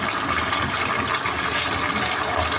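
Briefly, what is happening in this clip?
Pot of broth simmering on a gas stove: a steady watery hiss with scattered small clicks and pops.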